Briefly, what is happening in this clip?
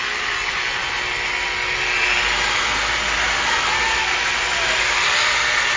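Handheld electric car polisher running steadily with its foam pad pressed on painted bodywork, buffing the paint with rubbing compound.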